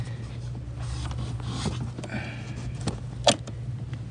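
Handling noise from a freshly greased clutch pedal pushrod being worked by hand: a soft rubbing near the middle and one sharp click about three and a half seconds in, over a steady low hum.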